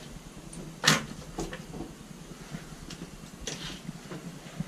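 A handful of scattered light knocks and clatters from gear being handled, the loudest a little under a second in.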